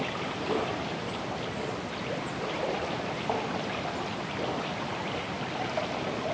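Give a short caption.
Drawa river water flowing.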